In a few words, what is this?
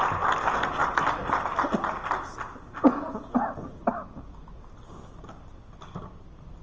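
applause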